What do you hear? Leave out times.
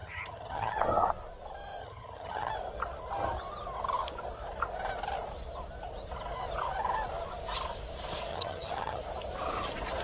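A large flock of common cranes calling together: a dense chorus of many overlapping bugling calls.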